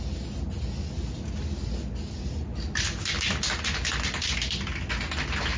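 Aerosol spray can of automotive paint hissing steadily in short passes for about three seconds. Then comes a fast rattle, about seven or eight clicks a second, typical of the can's mixing ball as the can is shaken.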